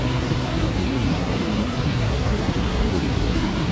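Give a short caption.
Waterfall pouring steadily: an even, unbroken noise of falling water.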